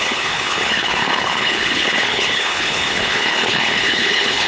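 Electric hand mixer running at steady speed, its twin wire beaters churning a thick cream cheese and whipping cream mixture in a bowl, with a steady high-pitched motor whine.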